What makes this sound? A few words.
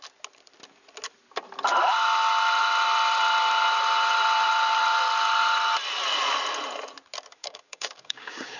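lathe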